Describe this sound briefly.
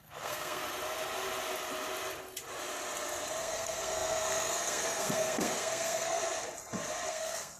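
Motor on a tow truck's flatbed running with a steady whine in three stretches, broken by two short pauses.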